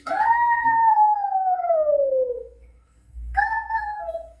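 Long drawn-out vocal wails, each falling in pitch: one of about two and a half seconds, then a shorter one about three and a half seconds in, then a steadier held note near the end.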